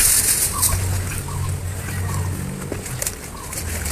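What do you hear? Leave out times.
Chickens clucking in the background.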